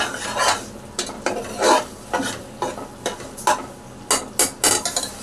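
Metal ladle stirring and scraping thick masala frying on high heat in a pressure cooker pot, the paste starting to catch on the bottom, with a light sizzle. A few sharp metal-on-metal clacks come about three seconds in and again around four seconds in.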